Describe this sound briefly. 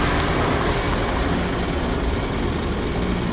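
Heavy truck's diesel engine running low and steady while the truck reverses slowly.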